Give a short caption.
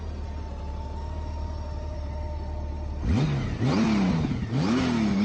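Honda Gold Wing GL1800 flat-six engine idling steadily.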